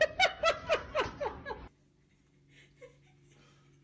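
A person laughing, a quick run of about eight falling 'ha's that cuts off abruptly about two seconds in. A quiet, low, steady hum follows.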